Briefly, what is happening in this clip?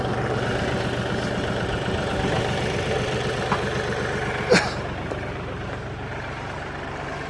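Kioti DK6010 SE tractor's diesel engine idling steadily.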